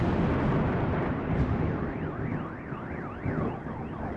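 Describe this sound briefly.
Thunder rumbling and fading.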